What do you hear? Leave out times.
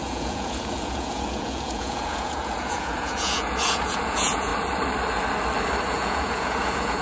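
Gas-canister camping stove burning with a steady hiss under a steel pot of steaming water.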